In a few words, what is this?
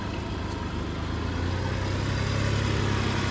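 tractor engine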